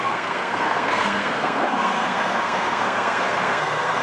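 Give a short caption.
A 2001 Freightliner FLD tractor's Detroit Diesel 12.7 L inline-six running as the truck drives around. Its engine note is steady underneath, and a high whine glides up and down in pitch.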